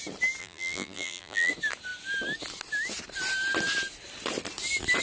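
A person whistling a string of short notes, some sliding up or down and one held longer about three and a half seconds in, over sharp clicks of footsteps.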